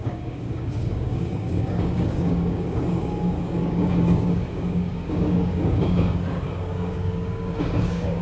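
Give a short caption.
Running sound of a 413-series electric motor car (MoHa 412): a steady low hum from the MT54 traction motors and running gear.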